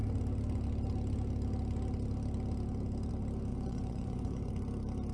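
International Harvester TD-6 crawler's four-cylinder diesel engine running at a steady low speed as the crawler creeps forward through deep snow, towing a tire drag.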